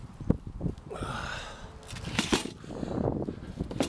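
Handling noise around a hard plastic cooler in a bike cargo trailer: a few knocks and clatters, with a short rushing sound about a second in.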